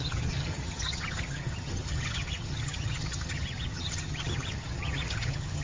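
Ducklings peeping: many short, high calls in quick succession over a low rumble.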